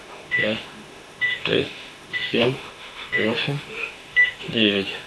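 Keypad key tones of a Panasonic KX-TG2511 cordless phone handset: a short high beep with each button press, about one a second, five presses in a row. Each press now registers with a beep, a sign that the freshly cleaned keypad contacts work again.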